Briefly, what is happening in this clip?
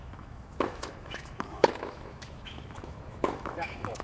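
Tennis rackets striking the ball back and forth in a rally.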